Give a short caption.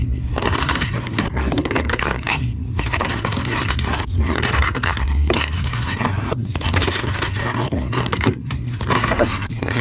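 Blocks of gym chalk covered in cornstarch are crushed and squeezed by hand. Dense, irregular crunching and crumbling with many small sharp cracks as the chalk breaks apart, and the cornstarch squeaks as it is pressed.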